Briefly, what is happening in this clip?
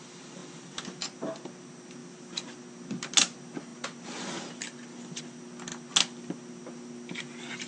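Plastic LEGO bricks clicking and clattering on a wooden table as pieces are handled and pressed together, in irregular sharp clicks and short rattles.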